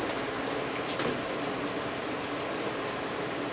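A practice broadsword striking a stand-up training dummy, over steady room noise: a dull knock about half a second in and a sharper, louder knock at the end.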